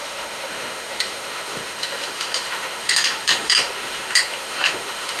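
Thick tomato-onion masala simmering in a steel pan, its bubbles bursting in small irregular pops and spits that come thickest around the middle.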